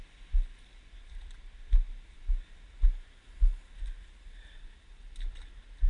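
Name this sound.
camera handling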